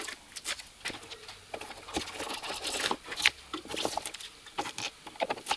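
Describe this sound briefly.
Knife cutting and scraping away cured expanding spray foam from a rocker-panel repair: a run of short, irregular scraping and crackling strokes.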